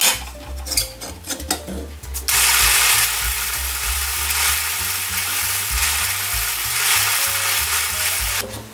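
A few clicks and knocks of metal parts being handled, then from about two and a half seconds in a steady abrasive hiss lasting about six seconds as a small brass collar is held against a running vertical belt sander to square its edge true.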